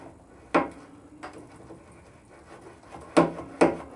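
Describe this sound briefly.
Freshly oiled folding passenger footrest on a BMW R1150GS being worked up and down by hand, snapping against its stop with sharp metal clicks that ring briefly.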